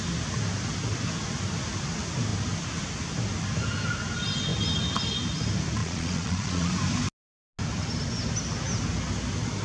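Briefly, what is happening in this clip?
Steady outdoor noise, a continuous low rumble with hiss over it.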